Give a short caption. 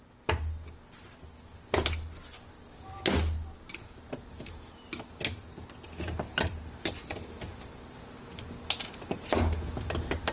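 A Dremel rotary tool with a cut-off wheel whines against a steel security bolt.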